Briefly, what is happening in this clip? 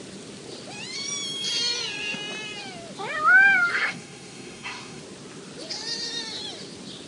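Young kittens meowing.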